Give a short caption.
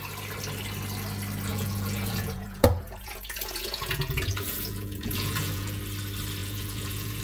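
Samsung WF8750LSW1 front-load washer draining: the drain pump runs with a steady hum while water rushes through the drain hose.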